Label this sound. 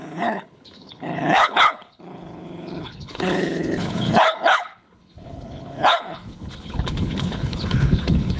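dog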